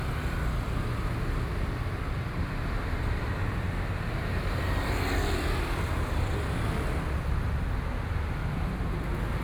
Linsen Rd., Taoyuan - in front of the underpass
in front of the underpass, Hours of traffic noise, Sony PCM D50 + Soundman OKM II